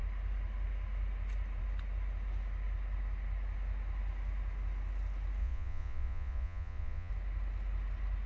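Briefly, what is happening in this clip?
Taiwan Railway R100-class diesel-electric locomotives running, a steady low rumble with a fine regular throb.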